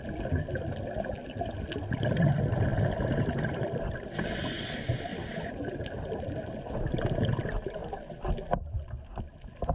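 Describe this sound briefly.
Scuba diver breathing through a regulator underwater.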